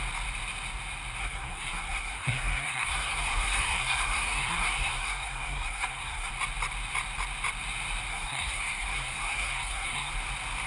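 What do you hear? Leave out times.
Onboard sound of a foam EasyStar RC plane in flight: a steady rush of air and airframe hum.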